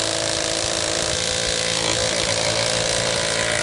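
Kimo 20V cordless mid-torque impact wrench hammering steadily on a car lug nut torqued to about 245 ft-lb, stopping suddenly near the end once the nut has broken loose.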